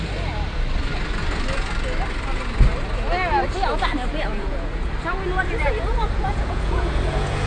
Kuaiji Road, Shanghai - In the Street
Walking in the small streets, Binaural recordings, Zoom H6+ Soundman OKM II
Shanghai, China